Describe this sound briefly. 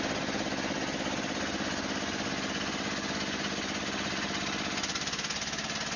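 Inboard engine of a Moken kabang house-boat running steadily, heard on board close to the engine.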